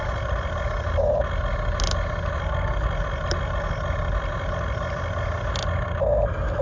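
Huina RC excavator's electric motors and gearboxes whirring as the boom and arm move and the bucket digs into dirt, swelling louder about a second in and again near the end. Two short sharp clicks are heard, one a bit before the middle and one near the end.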